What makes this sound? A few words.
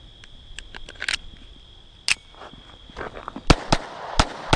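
pistol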